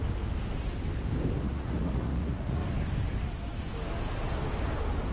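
Steady rush of a large river waterfall, with wind buffeting the microphone.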